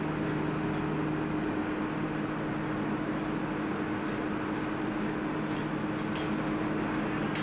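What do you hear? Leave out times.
Gabion (hexagonal wire netting) machine running with a steady hum.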